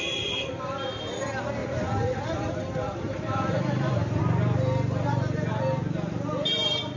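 Voices over street traffic. A vehicle horn toots briefly at the start and again about six and a half seconds in. A motor vehicle's engine passes close by, loudest in the middle.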